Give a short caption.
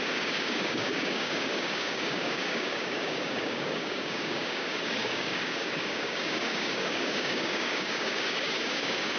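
Ocean surf washing onto a beach.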